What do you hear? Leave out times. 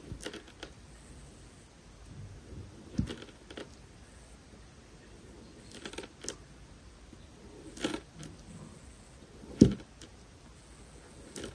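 Serrated kitchen knife cutting through kinetic sand.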